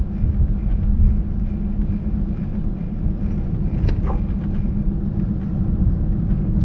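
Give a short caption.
Steady low rumble of wind buffeting a bike-mounted action camera's microphone, mixed with bicycle tyre noise on asphalt while riding.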